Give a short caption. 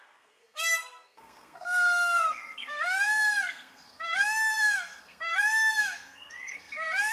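Indian peafowl (peacock) calling.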